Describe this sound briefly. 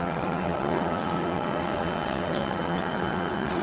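Steady harbour ambience: a low, even drone of machinery with a constant hum, and faint high chirps off and on.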